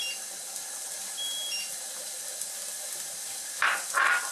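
Chopped garlic, peppers and onion sizzling gently in hot oil in a frying pan, a steady hiss. A few short high-pitched beeps sound in the first two seconds, and two brief louder noisy bursts come near the end.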